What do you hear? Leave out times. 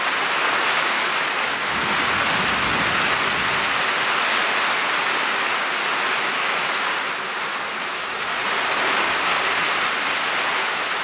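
Heavy downpour: steady, dense rain pouring onto the garden and trees.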